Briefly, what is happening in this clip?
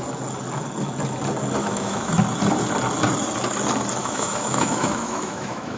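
Hornby OO gauge 0-4-0 model tank locomotive running over points: its small electric motor and gears whir steadily, with a few faint clicks from the wheels on the track.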